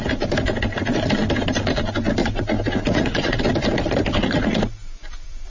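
Rapid typing on a computer keyboard, a quick irregular run of keystrokes that stops about five seconds in.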